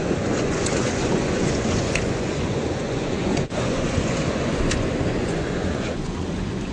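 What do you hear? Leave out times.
Steady rush of wind and churning river water along the side of a drifting boat, with a few faint clicks and knocks as the catch is handled aboard.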